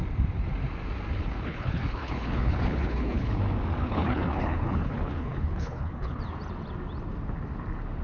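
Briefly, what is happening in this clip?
Street traffic.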